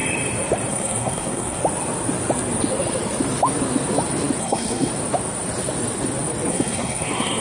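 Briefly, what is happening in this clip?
Forest ambience: a steady high-pitched insect drone over a soft hiss, with scattered light clicks.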